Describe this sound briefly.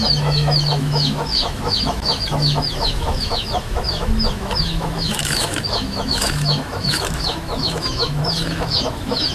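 Chickens clucking close by.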